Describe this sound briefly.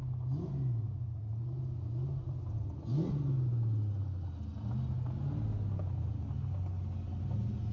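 Car engine running and being revved over and over.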